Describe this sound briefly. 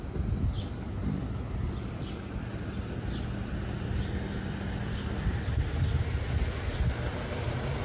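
Street ambience.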